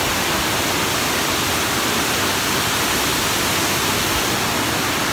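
Steady rush of water spilling through an arched stone dam, an even unbroken noise.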